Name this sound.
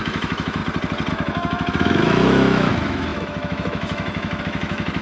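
motorcycle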